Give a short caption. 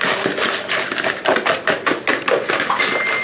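Sauced chicken wings knocking around inside a plastic bowl capped with a paper plate as it is shaken to coat them: a rapid, irregular run of knocks and clicks.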